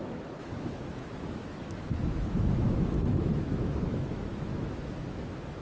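Heavy rain falling steadily with thunder. The tail of a rumble dies away at the start, then a new clap breaks sharply about two seconds in, rumbles for a couple of seconds and fades.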